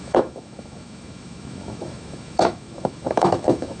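Hands handling a cardboard Lego advent calendar box and the crumpled wrapper of the piece just taken out of it: two sharp clicks, then a short run of crinkling and crackling near the end.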